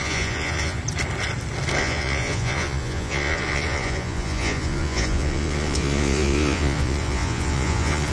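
Oxy-acetylene welding torch flame hissing steadily while welding thin car-body sheet metal, with occasional short crackles.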